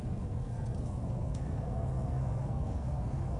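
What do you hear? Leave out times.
A motor vehicle's engine running steadily.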